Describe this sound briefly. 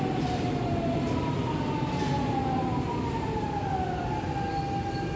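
Lisbon Metro electric train slowing to a stop at a station platform: a steady running rumble with an electric whine that falls in pitch in several steps as it brakes.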